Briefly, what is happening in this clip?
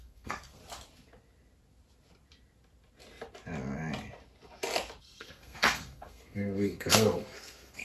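Cardboard box and clear plastic tray of a diecast model truck being handled and unpacked.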